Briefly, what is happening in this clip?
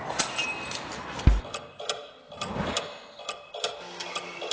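Fast, uneven ticking and clicking.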